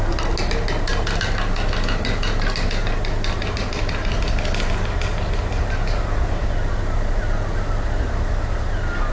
Old Iron Railings, Hart Street, Edinburgh, Edinburgh, UK - Playing on the railings with a stick
I wanted to find a way of sounding the architecture of Hart Street, and so I played the old iron railings with a stick. I like when the seagulls join in.